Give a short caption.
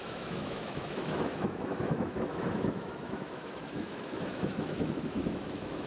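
Thunderstorm: steady heavy rain with thunder rumbling again and again.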